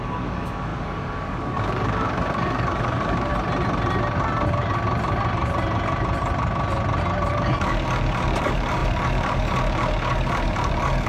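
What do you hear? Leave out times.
A truck engine running steadily, heard from inside the cab, driving a drum winch that winds in steel cable, with a steady whine over the engine.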